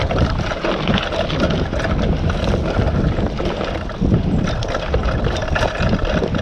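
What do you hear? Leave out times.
Mountain bike being ridden along a leaf-strewn dirt singletrack: tyres rolling over dirt and dry leaves and the bike rattling over bumps with frequent small knocks, over a steady rush of wind on the microphone.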